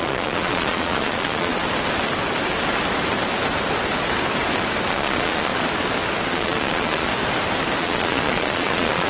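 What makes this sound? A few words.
rain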